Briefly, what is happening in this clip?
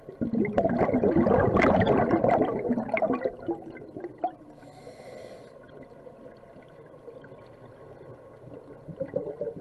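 Scuba diver breathing through a regulator underwater.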